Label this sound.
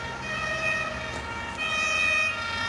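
siren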